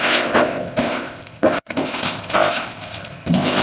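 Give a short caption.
Short edited clips of scraping, clinking and crackling, each cut off sharply.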